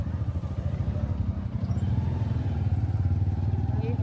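A motorcycle engine running close by, a low fast-pulsing rumble that gets louder after the first second or so.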